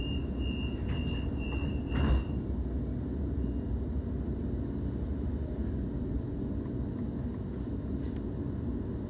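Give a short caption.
Train door-closing warning.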